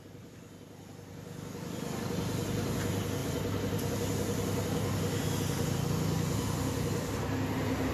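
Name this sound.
spray gun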